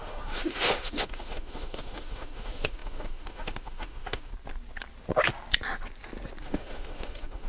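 Close-miked mouth sounds of a person biting and chewing soft mille-crêpe cake: irregular short clicks and smacks, with louder clusters about a second in and again around five and a half seconds.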